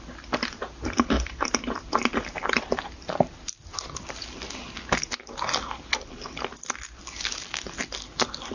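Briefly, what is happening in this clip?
A person biting into and chewing a chocolate-coated choux cream puff: the chocolate shell crunches and cracks between the teeth, with many quick crackles and wet chewing sounds throughout.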